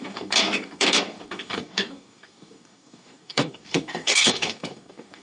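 Knocks and clatter of toiletry bottles and household things being grabbed and set down, with a few sharp thunks about three and a half to four and a half seconds in.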